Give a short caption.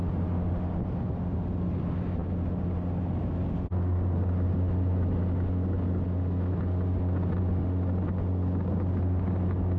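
Mercury 25 HP four-stroke Bigfoot outboard running steadily at cruising speed, driving an aluminium jon boat, with wind buffeting the microphone.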